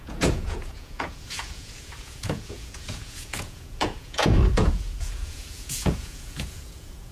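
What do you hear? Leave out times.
Footsteps knocking on a hard floor.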